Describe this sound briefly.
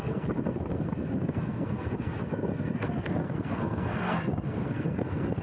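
Motorcycle running at a steady cruise.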